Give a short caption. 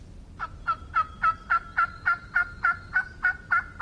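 Turkey yelping.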